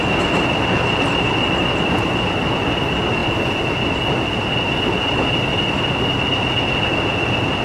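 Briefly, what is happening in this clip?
Preserved diesel locomotive and its train running on the rails, a continuous heavy mechanical rumble.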